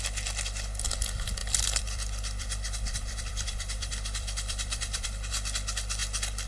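Steady low electrical hum, with a few faint crinkles of a small plastic packet being handled, about one and a half seconds in and again near the end.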